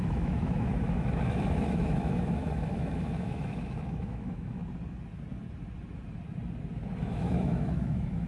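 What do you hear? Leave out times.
Automatic car wash equipment working over the car, heard from inside the cabin as a loud rushing rumble and hiss.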